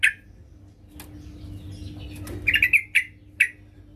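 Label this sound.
bulbul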